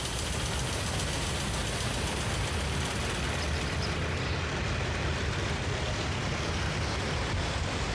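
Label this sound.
background noise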